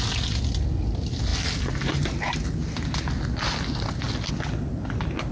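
Footsteps crunching and rustling on dry leaf mulch, a scatter of short crackles over a steady low rumble.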